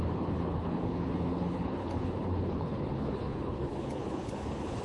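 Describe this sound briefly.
Steady rush of river water pouring over a low dam.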